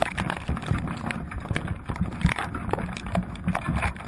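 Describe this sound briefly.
Dense, irregular clicking and knocking of Dungeness crabs' shells and legs against the wire crab trap and the camera's waterproof housing, heard underwater through the housing.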